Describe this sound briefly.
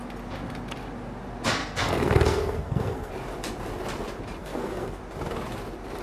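Budgerigar pecking and tapping at a plastic ball toy and hopping about, making scattered light clicks and taps.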